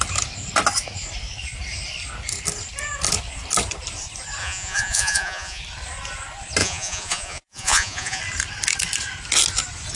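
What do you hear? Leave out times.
Repeated sharp cracks and taps as raw blue crab shells are cut with a cleaver on a wooden chopping board and broken apart by hand. A rooster crows in the background several times.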